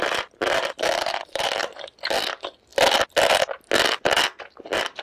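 Close-miked eating sounds of sauced enoki mushrooms and octopus: wet chewing and slurping in short loud bursts, about two a second.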